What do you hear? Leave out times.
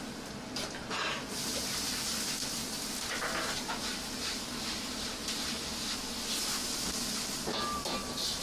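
Hot oil sizzling steadily as chicken deep-fries in a wok, with scattered metal clinks of kitchen utensils.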